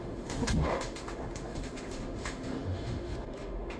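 A dog gives one short whining grumble about half a second in, its pitch bending up and then down: a protesting answer to being refused a treat. A few faint clicks follow.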